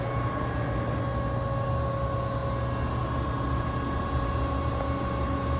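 Variable-speed pool filter pump running steadily at its reduced heat-pump speed, a low hum with a steady whine.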